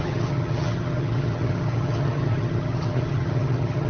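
Steady low electrical hum with an even hiss from the sound system, with a few faint small ticks.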